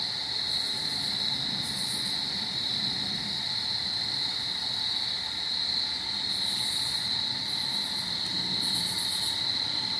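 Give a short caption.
Evening insect chorus: crickets trilling steadily.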